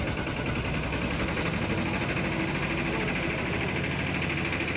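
Engine of a small motorised farm cart idling steadily, with a fast, even chugging.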